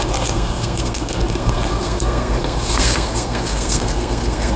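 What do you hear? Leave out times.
A trading card being slid into a clear plastic card sleeve and laid on the table: faint plastic rustling and scattered light clicks.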